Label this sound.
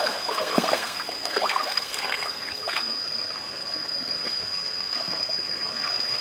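stream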